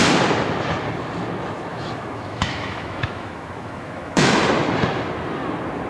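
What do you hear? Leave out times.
Aerial fireworks shells bursting.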